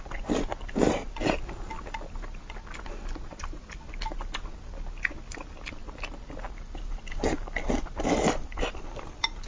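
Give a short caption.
Close-miked eating: a person slurping noodles and chewing, with wooden chopsticks clicking against a glass bowl.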